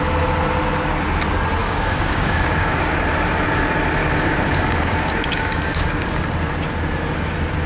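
Steady low rumble of an idling fire engine's diesel engine, with a few faint clicks and a short pitched tone near the end.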